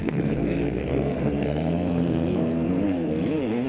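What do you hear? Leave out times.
Motocross bike engine under race load, heard from the bike itself. Its pitch climbs and drops again and again as the rider accelerates and backs off around the track.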